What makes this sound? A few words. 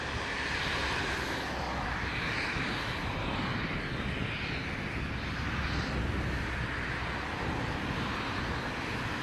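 aircraft engine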